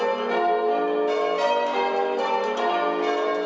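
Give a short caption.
Change ringing on a ring of six church bells with a 13 cwt tenor: the bells strike one after another in a steady rotating sequence, their tones overlapping without a break.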